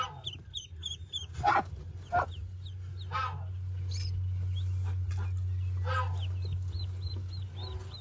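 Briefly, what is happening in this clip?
Newly hatched Pekin ducklings peeping in the nest, mixed with repeated short clucking calls.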